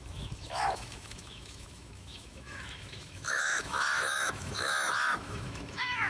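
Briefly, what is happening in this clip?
House crows cawing.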